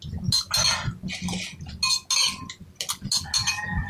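Spoon clinking and scraping against a bowl, with short slurps as sardine-and-miswa noodle soup is sipped from the spoon.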